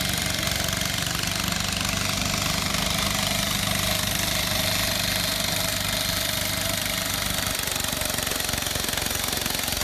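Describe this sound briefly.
Walk-behind road saw, run by a small engine, cutting a groove in pavement: a steady, loud grinding of the blade in the surface over the engine's running.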